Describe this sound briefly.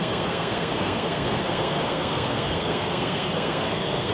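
Water pouring over a low concrete weir into churning white water below: a steady, unbroken rush.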